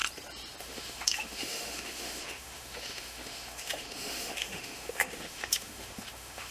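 A person chewing a mouthful of food, with scattered faint mouth clicks.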